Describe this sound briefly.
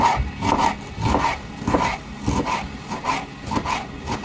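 Kitchen knife chopping bell pepper on a plastic cutting board.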